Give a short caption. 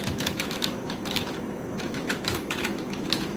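Fingers typing on a computer keyboard: soft, irregular key clicks as a name is typed in.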